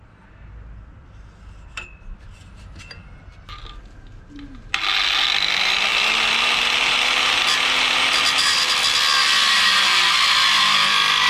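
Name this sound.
angle grinder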